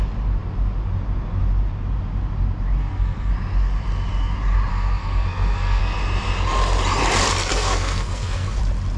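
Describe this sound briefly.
Team Corally Syncro4 RC buggy's electric motor and drivetrain on a 17-tooth pinion whining at high speed as it makes three fast passes.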